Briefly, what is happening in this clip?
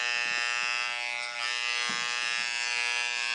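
Corded electric dog clippers running with a steady buzz while being worked through a dog's shaggy coat.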